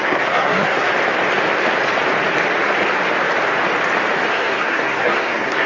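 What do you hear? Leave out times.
Sustained applause from a large audience of lawmakers, clapping at an even level.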